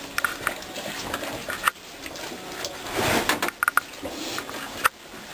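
Week-old piglets suckling and jostling at a nursing Tamworth sow's teats: scattered short squeaks, clicks and wet smacking sounds.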